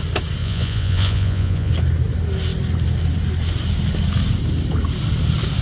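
Insects chirring in a steady, high, even drone, with a few sharp knocks scattered through it.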